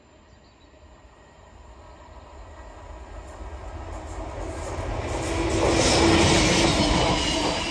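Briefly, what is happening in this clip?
A diesel-hauled freight train of Drax biomass hopper wagons passing on a curve.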